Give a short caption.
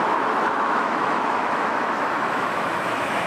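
Road traffic passing.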